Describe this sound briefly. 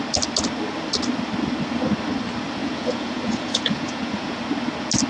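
A few faint computer keyboard keystrokes, scattered single clicks against near-silent room tone, as a number is typed in.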